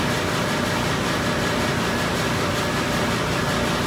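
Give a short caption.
Steady room background noise: an even hiss with a faint hum and no distinct events.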